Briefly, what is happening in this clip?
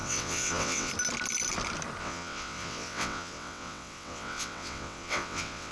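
Mountain bike ridden over dirt singletrack: tyres rolling on dirt, with the chain and bike parts rattling and clicking over bumps.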